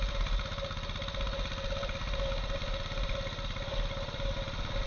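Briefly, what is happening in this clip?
Royal Enfield Bullet's single-cylinder engine running at low road speed, with the bike clattering over a rough, rocky dirt track.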